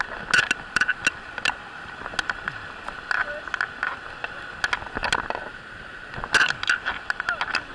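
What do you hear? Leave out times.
Whitewater of a river rapid rushing steadily, close up, with frequent sharp knocks and splashes as the raft sits pinned against a boulder.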